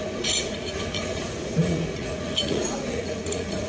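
Steel drag bar parts of a power weeder clinking and knocking against each other as they are handled and fitted together, with several sharp metallic clinks spread through.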